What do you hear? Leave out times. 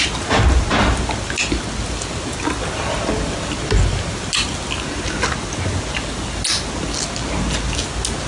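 Chewing and mouth smacks while eating pork curry and rice by hand.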